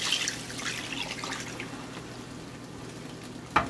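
Water poured from a glass into a slow cooker, splashing onto raw oxtails in the pot; loudest in the first second and tapering off as the pour ends. Two short knocks near the end.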